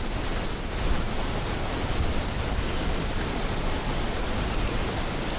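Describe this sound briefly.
Crickets chirping continuously in a steady, high-pitched, finely pulsing trill.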